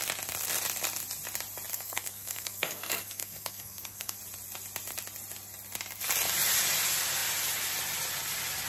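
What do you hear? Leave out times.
Butter, garlic and herbs sizzling in a frying pan, with scattered clicks and taps of tongs and pieces going into the pan.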